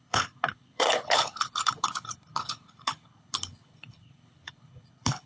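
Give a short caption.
Claw hammer tapping bent, used nails straight against a wooden block.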